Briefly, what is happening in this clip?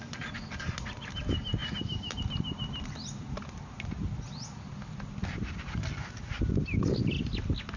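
Sauce crackling and sizzling on hot clay tiles over a charcoal fire as it is brushed on with a green stalk.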